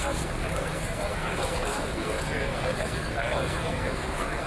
Guangzhou St., Wanhua Dist., Taipei City - in the square